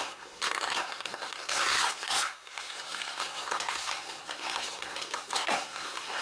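Padded paper mailer envelope crinkling and tearing as children's hands pull it open: irregular rustling with short rips.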